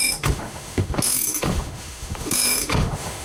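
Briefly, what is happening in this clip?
Ratchet wrench clicking in a steady run of strokes, with a couple of short pauses, as it turns the forcing screw of a bushing removal tool that presses a bushing out of a power steering rack-and-pinion housing.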